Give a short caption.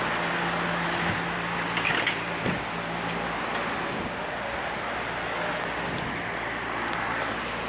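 A few sharp metal clicks from cotter pins being handled and pushed into the steel brackets of an RV ramp-deck rail, over a steady low hum.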